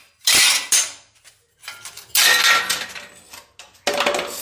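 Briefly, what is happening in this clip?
Rusty metal bicycle parts and scrap clanking and scraping against each other and the concrete floor as they are shifted by hand, in a string of sharp clanks and clatters.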